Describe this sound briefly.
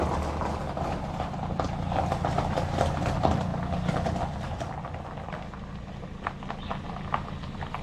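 Compact SUV driving slowly over gravel: a low engine hum with the crunch and crackle of tyres rolling on loose stones.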